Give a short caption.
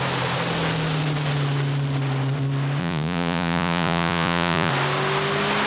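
2007 Yamaha FZ6n's 600 cc inline-four, fitted with a Leo Vince exhaust, running under load on track, heard under heavy wind rush on the bike-mounted camera.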